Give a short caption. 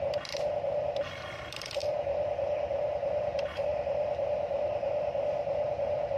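Huina RC toy excavator's electric gear motors whirring in a steady whine that stops and restarts in short gaps.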